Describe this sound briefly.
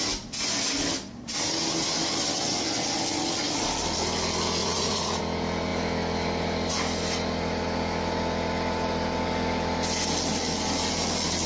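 Pneumatic drywall texture hopper gun spraying onto a ceiling patch.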